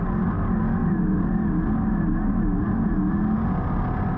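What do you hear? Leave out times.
A 305 sprint car's V8 engine at racing speed, heard from inside the cockpit.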